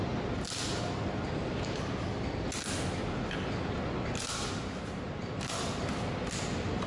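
Mallet striking the back of a froe whose blade is set in the top of a log, five sharp knocks one to two seconds apart, driving the blade down to split the log.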